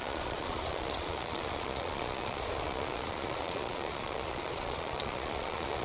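Shallow river running over a gravel bed: a steady, even rush of flowing water.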